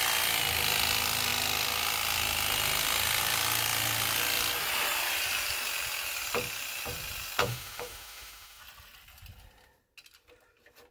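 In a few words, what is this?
reciprocating saw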